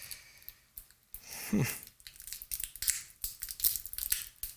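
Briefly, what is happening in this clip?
Fingers handling a small tape-wrapped transformer and its lead wires.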